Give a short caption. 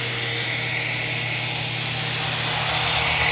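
S107G coaxial mini RC helicopter in flight, its small electric motors and rotors giving a steady high whine that swells and fades as it moves about.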